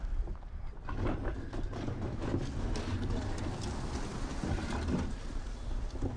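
Gusty wind buffeting the microphone: a constant low rumble with stronger gusts, and indistinct voices partly buried under it.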